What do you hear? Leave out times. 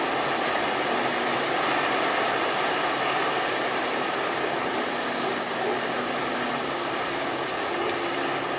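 Steady wash of ocean surf breaking on a beach, swelling and easing only gently.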